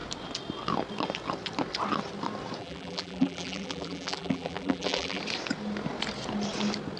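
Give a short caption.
Close-miked crunching and chewing of hard, dry mineral snacks (baked-clay biscuits and chalk sticks): irregular sharp bites and gritty crackles.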